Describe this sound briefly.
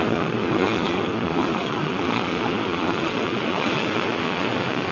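Ocean surf breaking and washing through the shallows, foam hissing.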